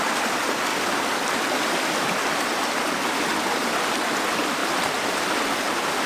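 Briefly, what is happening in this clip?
Fast, shallow rocky stream running over rapids: a steady, even rush of water.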